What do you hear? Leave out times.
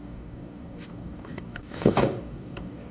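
Kitchen handling sounds: a few short knocks and rustles spread out over a faint steady hum.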